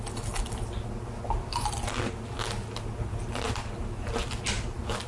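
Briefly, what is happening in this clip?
Crunching and chewing of shine muscat grape tanghulu, the hard candied sugar shell cracking between the teeth in a string of irregular sharp crunches.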